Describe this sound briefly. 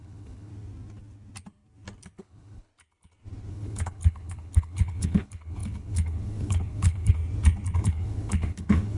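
Typing on a computer keyboard.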